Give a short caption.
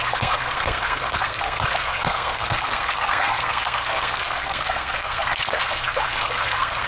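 A hand-held rock hammering wooden stakes down into a streambed.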